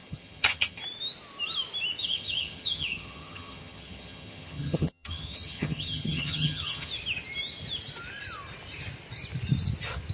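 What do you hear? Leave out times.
Small birds chirping and twittering in short rapid calls.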